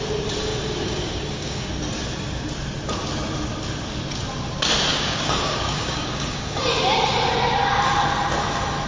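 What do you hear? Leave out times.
Badminton rackets striking shuttlecocks in a feeding drill.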